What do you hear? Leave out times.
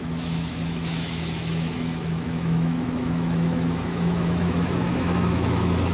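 Northern diesel multiple unit's underfloor engines running with a steady hum as the train draws into the platform, getting louder as it comes alongside.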